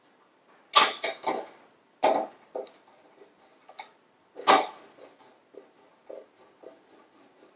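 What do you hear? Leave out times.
Metal clicks and knocks from round-nose pliers gripping a French horn rotor's stop arm and working it back and forth to free a dry, frozen rotor. The clicks are scattered.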